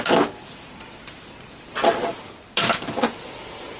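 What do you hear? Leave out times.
Hands picking up and handling the camcorder's bundled power cables and adapter on a hard metal surface: a few short bursts of rattling and rustling.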